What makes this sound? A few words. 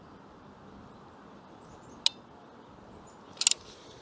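caulking gun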